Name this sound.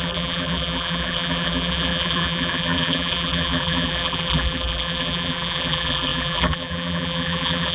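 motorcycle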